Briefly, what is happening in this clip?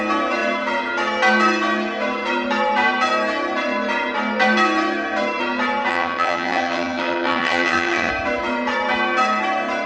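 Church tower bells ringing a continuous peal in change ringing, the bells struck one after another in a steady, even sequence.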